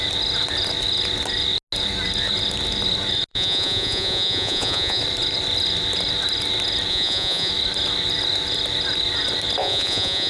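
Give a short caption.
Night chorus of insects: a steady, faint high trill that runs without a break.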